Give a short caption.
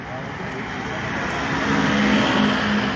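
A motor vehicle passing on the road.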